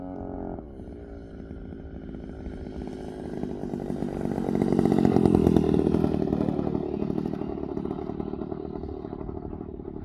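Radio-controlled aerobatic plane's gas engine and propeller at low throttle as it lands and rolls along the runway. A brief rise in engine pitch at the start, then it grows louder to its loudest about four and a half to five and a half seconds in as it rolls closest, and fades as it rolls away.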